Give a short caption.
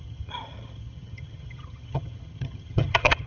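Light knocks and clicks of gear handled on a fishing kayak, over a low rumble.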